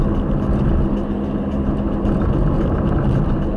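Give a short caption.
Car engine and road noise heard from inside the cabin while driving in town, a steady low hum.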